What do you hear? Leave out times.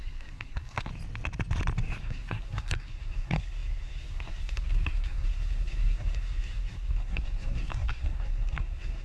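Jeep Wrangler driving slowly over a rough dirt trail: a steady low engine rumble with frequent irregular knocks and rattles as the vehicle jolts over the ruts.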